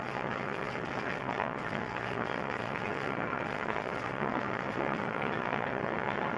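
Sawmill log debarker at work: wheels studded with carbide cutters passing over a log, grinding off bark and sand. A dense, steady mechanical din over a constant low hum, with scattered knocks.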